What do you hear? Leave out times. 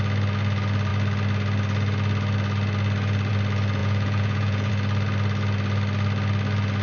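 Cine film projector running: a steady low motor hum that does not change.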